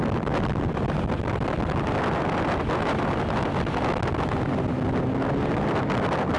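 Superbike engines running in a moving convoy, heard from a bike riding among them, under loud, steady wind buffeting on the microphone.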